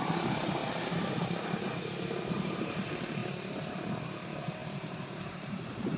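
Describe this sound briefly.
Wind buffeting the microphone outdoors.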